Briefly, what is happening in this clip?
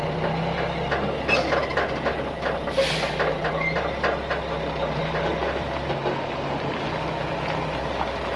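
Mack truck's diesel engine running.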